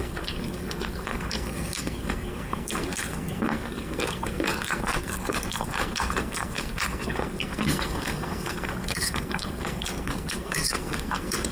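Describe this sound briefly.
Close-up eating sounds: a metal fork clinking and scraping on a ceramic plate, with chewing and mouth sounds of omelet and waffle.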